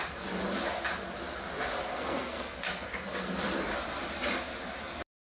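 Skateboard wheels rolling on a concrete floor: a steady rolling noise with a few sharp clicks and knocks. It cuts off to dead silence a little over five seconds in.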